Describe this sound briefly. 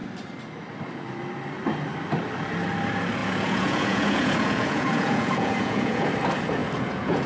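Street traffic with a streetcar running on its rails.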